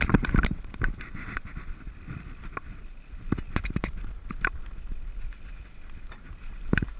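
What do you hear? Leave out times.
Mountain bike descending a rough dirt and rock singletrack: a steady rumble of tyres on the trail, with frequent sharp rattles and knocks from the bike as it bounces over rocks and roots.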